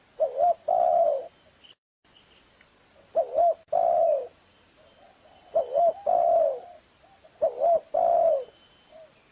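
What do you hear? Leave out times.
Spotted dove cooing.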